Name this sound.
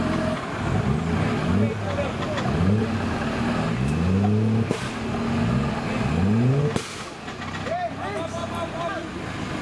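engine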